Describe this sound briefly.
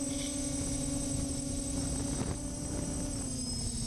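Small multirotor drone's electric motors and propellers humming steadily, with wind rushing on the microphone.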